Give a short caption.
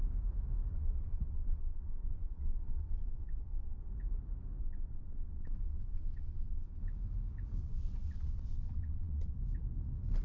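Road and tyre rumble inside the cabin of a Tesla Model Y, an electric car, as it slows and turns.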